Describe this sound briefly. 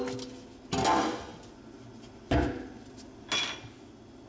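Metal knocks and clinks as the loosened locknut and ring of an old kitchen sink strainer basket are worked down off the strainer body. A handful of separate strikes.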